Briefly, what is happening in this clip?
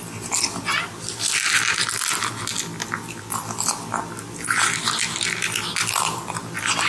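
Kitten crunching dry kibble from a plastic bowl, in irregular bursts of chewing.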